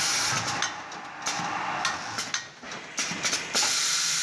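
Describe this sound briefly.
Automatic atta (flour) packing machine running.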